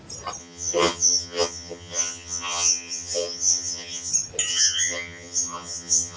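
Raw carrot being chewed with the mouth closed: a steady run of crisp, crackly crunches, about two or three a second. A short wavering chirp-like whistle sounds about four and a half seconds in.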